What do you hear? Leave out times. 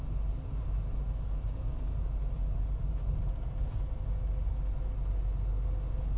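Freightliner semi truck heard from inside the cab while cruising at about 40 mph: a steady, loud low rumble of engine and road noise, with a faint steady whine above it.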